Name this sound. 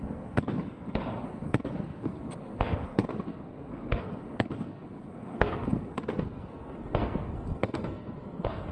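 fireworks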